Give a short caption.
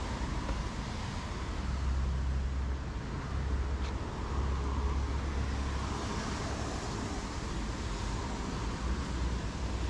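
Road traffic noise, steady throughout.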